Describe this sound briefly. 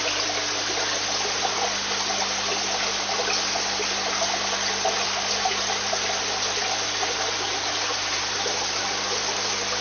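Aquarium water circulation: water trickling and splashing steadily, with small louder splashes now and then, over a low steady hum from the tank's pump.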